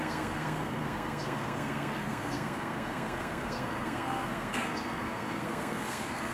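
Steady outdoor background noise with a faint, short, high chirp repeating about once a second, and a brief louder sound near the end.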